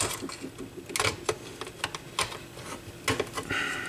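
A few separate sharp clicks and taps of small plastic and metal parts being handled, as the front control-panel assembly of a Philips 212 turntable is worked loose by hand.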